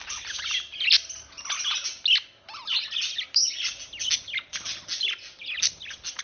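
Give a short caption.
Budgerigars chattering, with quick chirps, squawks and warbles coming in dense runs broken by short pauses.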